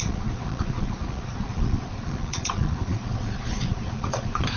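A few faint computer mouse clicks, several in close pairs, spaced a second or two apart over near silence, as points of a spline are placed in a CAD sketch.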